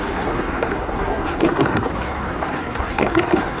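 Light rain falling: a steady soft hiss with a few faint scattered ticks of drops.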